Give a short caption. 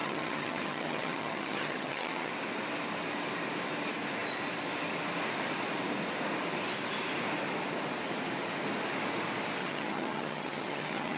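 Loud, steady industrial din of a metalworking factory floor, an even hiss-like noise with no clear rhythm.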